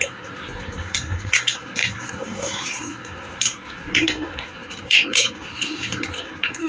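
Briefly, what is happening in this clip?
A small plastic spread packet being torn and peeled open by hand.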